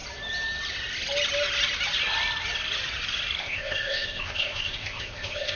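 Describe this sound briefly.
Many birds chirping and singing together, dense high twittering throughout.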